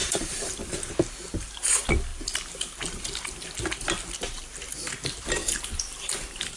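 Close-miked wet hand-eating sounds: fingers squelching through curry-soaked rice and picking at fish heads on steel plates, with mouths chewing. Scattered small clicks and smacks, one louder about two seconds in.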